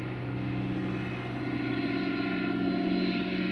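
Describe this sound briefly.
Single-engine light high-wing propeller aircraft flying overhead, its piston engine drone growing louder as it approaches.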